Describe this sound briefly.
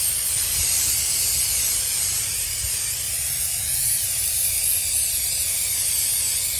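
Aerosol can of rubber coating spraying.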